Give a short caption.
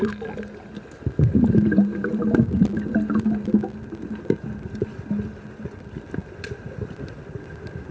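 Pool water splashing and churning as swimmers stroke through it, partly heard from underwater.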